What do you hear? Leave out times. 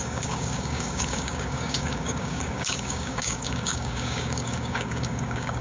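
People eating kimchi-jjim with chopsticks close to a microphone: chewing, with scattered sharp clicks of chopsticks against a bowl and a plastic container.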